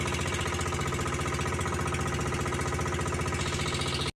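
Outrigger boat's engine running steadily at cruising speed with a fast, even pulse, cutting off abruptly just before the end.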